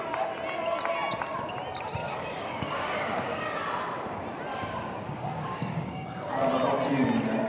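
A basketball dribbled on a hardwood court, with players' voices calling out, loudest near the end.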